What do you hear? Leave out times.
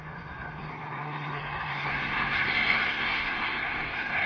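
Ski-race boat engines passing at speed.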